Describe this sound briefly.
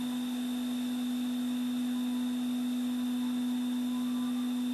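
The spindle of a 5-axis vertical machining centre runs with a steady hum and a high whine.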